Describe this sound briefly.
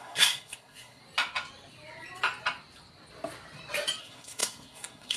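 Metal spoons and forks clinking and scraping on dinner plates as people eat, in irregular sharp clicks of varying loudness.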